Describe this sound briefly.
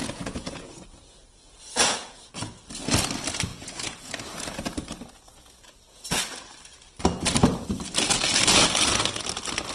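Plastic feed bags crinkling and rustling while chicken scratch grain is put into a rubber feed pan, with long stretches of dense rustling.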